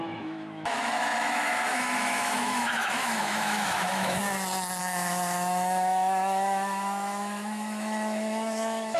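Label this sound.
race car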